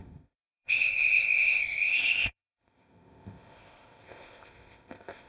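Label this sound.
whistle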